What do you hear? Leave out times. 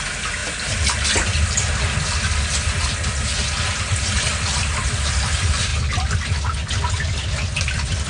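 Kitchen sink tap running and splashing as spinach leaves are rinsed under it.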